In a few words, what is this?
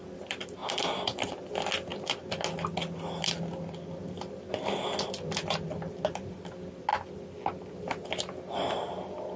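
foil packet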